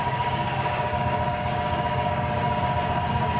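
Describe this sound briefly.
Milking vacuum pump running steadily for a bucket milker, with a rapid, even low pulsing and a steady whine.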